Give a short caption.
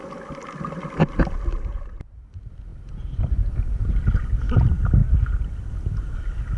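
Water gurgling and sloshing around an action camera held underwater while snorkeling.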